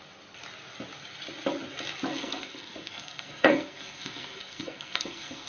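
Chopped shallots frying in oil in a stainless steel pan: a soft sizzle, with a wooden spatula scraping and knocking against the pan as they are stirred. One knock past the middle is louder than the rest.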